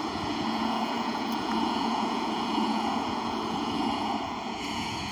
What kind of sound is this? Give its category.
Sound effects > Vehicles